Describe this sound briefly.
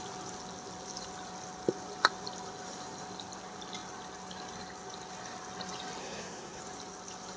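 Chicken karahi sizzling steadily in its separated oil in a karahi, while the excess oil is spooned off.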